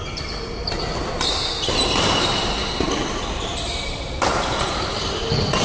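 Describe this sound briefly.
A badminton doubles rally: sharp racket hits on the shuttlecock at irregular intervals, mixed with short squeaks of sports shoes on the court surface, ringing in a large hall.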